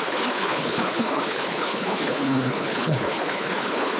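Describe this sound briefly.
Mountain stream water running steadily.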